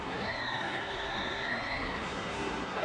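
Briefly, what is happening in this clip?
Vehicle convoy of coaches and cars passing slowly with engine and traffic noise, and car horns honking.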